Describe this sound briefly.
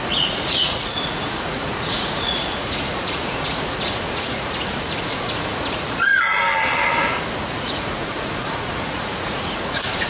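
Several birds chirping and calling: short high notes and quick hooked calls in small runs of three or four.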